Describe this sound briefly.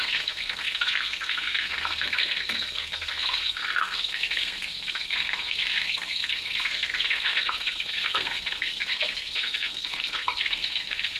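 Batter-coated rambutan fritters deep-frying in hot oil in a wok: a steady sizzling crackle of bubbling oil.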